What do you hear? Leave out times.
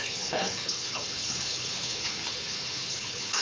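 Kitchen work: metal utensils and dishes clink and clatter several times over a steady hiss.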